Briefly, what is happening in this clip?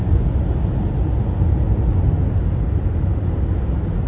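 Steady low rumble of a car travelling at freeway speed: tyre and road noise.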